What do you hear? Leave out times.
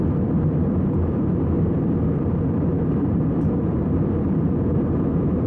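Steady cabin noise of an Airbus A320-216 in flight, heard from a window seat over the wing: the low, even drone of its CFM56-5B engines and the airflow, with a faint steady tone in it.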